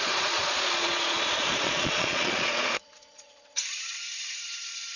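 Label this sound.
table saw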